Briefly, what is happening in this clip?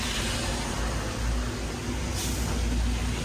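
Street traffic in the rain.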